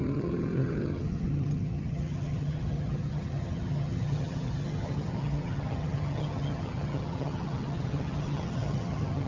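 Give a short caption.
Steady urban road traffic, cars and motorcycles passing close.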